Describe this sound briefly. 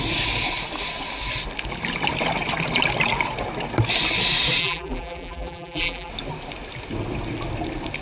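Scuba diver's regulator breathing heard through an underwater camera housing.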